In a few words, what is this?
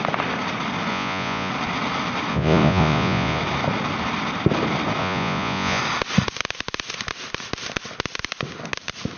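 firework fountain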